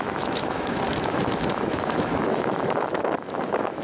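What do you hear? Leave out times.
Wind rushing over the microphone of a camera on a moving bicycle, mixed with tyre and road noise.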